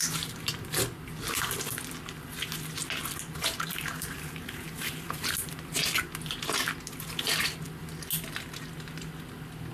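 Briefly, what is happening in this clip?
Hands kneading and pressing a mass of glittery, bead-filled clear slime.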